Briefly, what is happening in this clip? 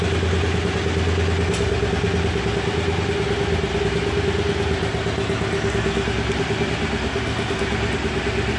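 1990 Yamaha XTZ750 Super Ténéré's parallel-twin engine idling steadily.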